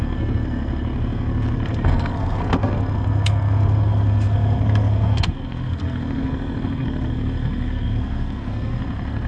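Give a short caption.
A boat's engine running steadily with a low hum.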